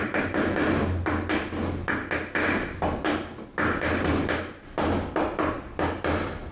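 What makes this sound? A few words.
transmission parts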